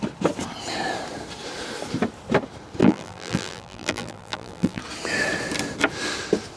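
Scattered knocks and clicks of wooden portable jump-ramp pieces being handled and slotted together, with one sharp knock about three seconds in.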